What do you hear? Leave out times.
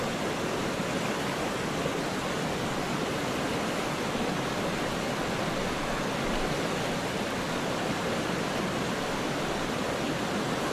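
Jungle river running steadily over rocks.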